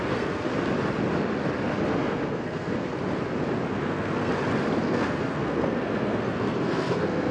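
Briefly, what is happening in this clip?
Steady rushing of wind and choppy river water, with wind buffeting the microphone.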